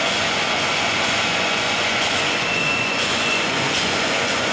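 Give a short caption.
Egg-breaking line's conveyors running steadily.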